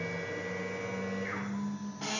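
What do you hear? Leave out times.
CNC router spindle running with a steady whine as it engraves laminate.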